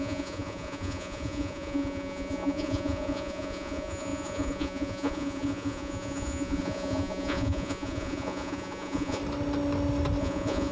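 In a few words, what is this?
garbage truck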